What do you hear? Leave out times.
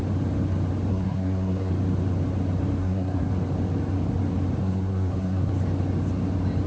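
Steady drone of a small high-wing airplane's engine and propeller heard inside the cabin in flight: a strong low hum over an even rushing noise.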